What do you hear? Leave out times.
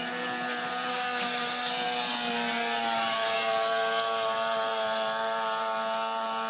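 Several 15 hp outboard motors on racing longboats running flat out in a steady, loud drone.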